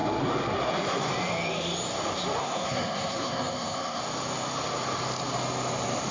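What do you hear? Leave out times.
Pulling tractors' engines running at full power under load as they drag a weight-transfer sled.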